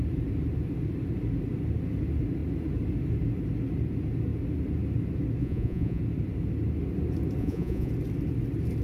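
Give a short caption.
Steady low rumble of airflow and CFM LEAP-1B engines heard inside the cabin of a Boeing 737 MAX 9 on approach, from a seat over the wing.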